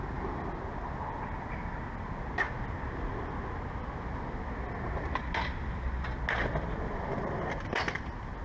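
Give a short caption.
Skateboard at a concrete skatepark: about a dozen sharp clacks and slaps of the board on concrete and metal, scattered through.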